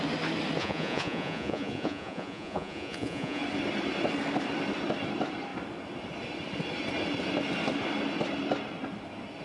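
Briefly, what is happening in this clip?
EU07 electric locomotive and double-deck passenger coaches running slowly past along the platform as the train comes in to end its run.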